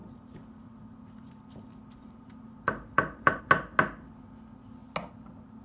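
Wooden spoon knocked against the rim of a metal cooking pot: five quick sharp knocks, about three a second, then a single knock a second later, after faint clicks of the spoon stirring through the meat.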